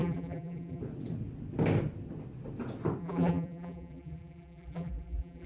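About five sharp clunks and knocks, the loudest about one and a half seconds in, as a black accessory mount is worked and locked in place in a kayak's accessory rail track, with quieter handling noise between.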